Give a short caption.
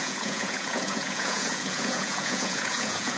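Rhythmic scrubbing strokes of a scourer on a foamy enamelled bathtub.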